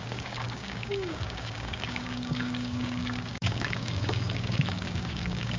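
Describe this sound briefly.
Chicken wings deep-frying in a wok of hot oil: steady sizzling and crackling.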